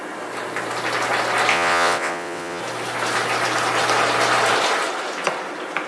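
Boiled soy-sauce pickling brine poured from a bowl into glass jars of greens, the liquid splashing and filling; a wooden spoon then presses the leaves down in the brine.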